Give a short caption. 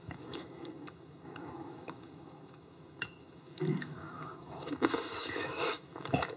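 Close-miked mouth sounds of a person chewing yellow stingray liver: irregular wet smacks and small clicks.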